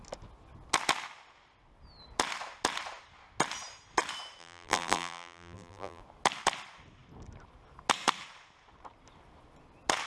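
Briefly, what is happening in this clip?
Sig Sauer 522 SWAT semi-automatic .22 LR carbine firing a string of shots, mostly in quick pairs (double taps), each a sharp crack with a short ring.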